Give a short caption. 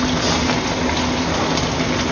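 Chicken pieces frying in hot oil in a pan, a steady sizzle, with a faint low hum underneath.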